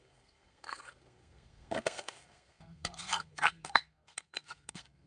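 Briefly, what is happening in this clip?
A stone pestle pounding garlic, chili and salt into a paste in a stone mortar, with a metal spoon clinking and scraping against the stone.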